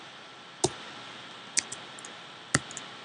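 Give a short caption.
Computer keyboard keystrokes.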